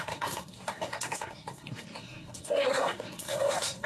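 Close mouth sounds of eating pizza: a run of soft wet chewing clicks and smacks. Near the end come two short high-pitched vocal calls whose pitch bends.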